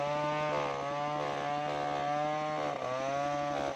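Bench circular saw ripping a plank of waru wood: the saw's whine sags in pitch each time the blade bites into the cut and then recovers, several times, over a steady low drive drone, with a deeper drop near the end.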